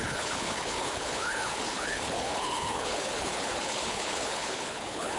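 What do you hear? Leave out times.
Surf washing onto a sandy beach: a steady, even rush of small breaking waves.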